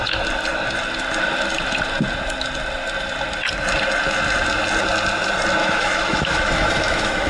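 Underwater ambience as heard through a diving camera on a breath-hold spearfishing dive over a reef: a steady muffled water hiss with a few sharp clicks, the loudest about two seconds in, and the noise swelling near the end.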